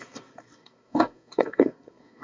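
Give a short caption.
A small cardboard box of trivia cards being handled, squared up and closed, with a few scattered light taps and clicks.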